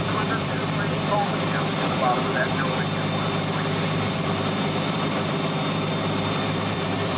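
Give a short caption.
Tour boat's engine running with a steady hum.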